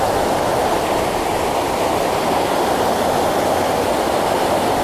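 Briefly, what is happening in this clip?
Rocky mountain stream rushing over boulders in white-water rapids.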